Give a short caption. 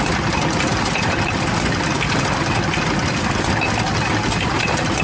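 1935 Petter Handyman two-stroke stationary engine, a 3 hp petrol/paraffin engine, running steadily.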